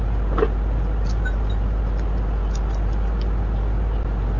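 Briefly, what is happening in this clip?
Pecan halves being broken apart by hand and dropped into a ceramic bowl: faint, scattered small clicks and cracks.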